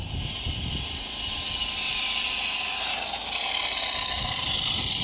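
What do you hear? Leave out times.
Arrma Talion RC car on 6S, with a Castle 1515 brushless motor and a spooled drivetrain, whining at high speed on a full-throttle run, its pitch gliding up and down.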